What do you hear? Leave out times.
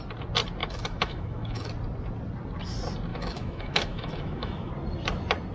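Hand ratchet socket wrench clicking in short, irregular runs while loosening a bolt.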